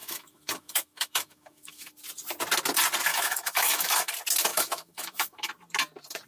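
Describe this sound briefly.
Knocking, scraping and rattling of a washing machine's drum and plastic outer tub being worked loose and pulled out of the cabinet.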